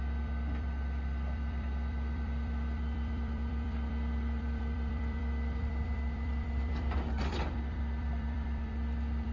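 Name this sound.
garbage truck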